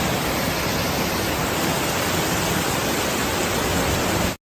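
Steady rush of torrential rain and floodwater running down a street, a dense even hiss with no let-up; it cuts off abruptly near the end.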